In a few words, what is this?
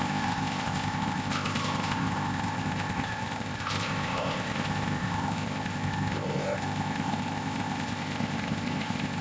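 walk-behind tractor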